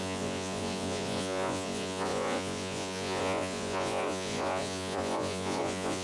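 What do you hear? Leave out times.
Chopped onion and garlic sizzling in rendered fat with frying chouriço and bacon in a stainless steel pot, while a wooden spatula stirs and knocks against the pot in short sharp clacks.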